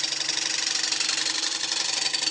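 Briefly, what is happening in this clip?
Bowl gouge cutting the spinning rim of a spalted sugar maple natural-edge bowl blank on a Laguna Revo 18|36 lathe turning at about 700 rpm.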